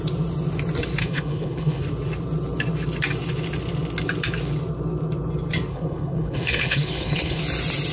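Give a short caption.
Light clicks and taps of handling at a mini waffle maker.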